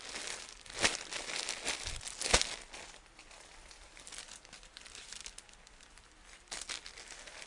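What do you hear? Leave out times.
Plastic-bagged clothing sets crinkling and rustling as they are handled on a lap.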